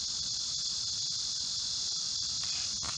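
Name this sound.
insects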